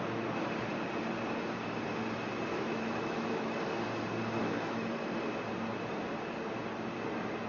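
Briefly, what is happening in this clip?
R160B New York City Subway train slowing as it pulls into the station: a steady rumble and rattle of the passing cars.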